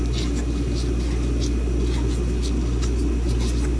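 Light scratchy rustling of plastic-gloved hands pulling apart and gathering dry shredded kunafa (kataifi) dough strands on a plastic cutting board, in faint irregular ticks. A steady low hum runs underneath.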